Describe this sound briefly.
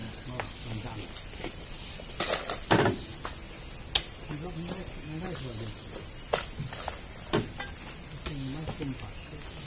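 Steady high-pitched chorus of insects droning without a break, with a few scattered knocks and clacks.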